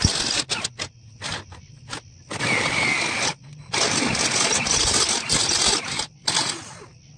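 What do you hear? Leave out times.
Cordless drill boring holes through a metal bumper bar, the bit grinding into the metal in stop-start bursts.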